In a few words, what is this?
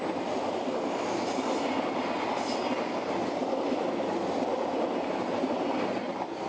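freight train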